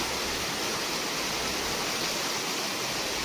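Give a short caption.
Shallow, rocky mountain river rushing steadily over stones and boulders, a constant even wash of water.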